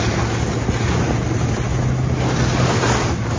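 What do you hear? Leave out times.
Snowmobile engine running steadily while towing a loaded sled, under heavy wind rush on the microphone.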